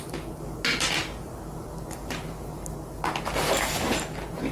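Test probe lead plugs being pushed into a UNI-T clamp meter's input jacks, with the leads handled on a wooden table: a few faint clicks and knocks in the first couple of seconds, then a longer rustle and scrape about three seconds in.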